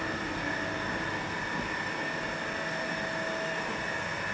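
Steady mechanical hum of running machinery, with several fixed whining tones held over an even drone.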